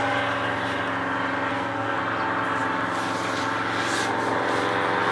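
Engine of a powered hang glider flying high overhead, a steady distant drone that holds one pitch throughout.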